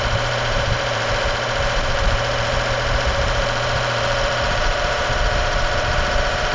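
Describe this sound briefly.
Diesel truck engine running steadily.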